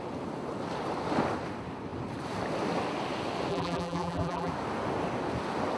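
Ocean waves: a steady rushing wash of surf that swells and eases, with a small swell about a second in.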